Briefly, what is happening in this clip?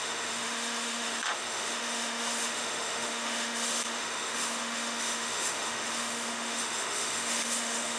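Nissan Maxima's 3.0-litre twin-cam V6 idling steadily, a constant hum.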